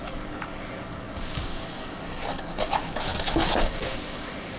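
Hands handling a small cardboard box on a textured rubber mat: scratchy rubbing and scraping with a few soft knocks, loudest a little past halfway.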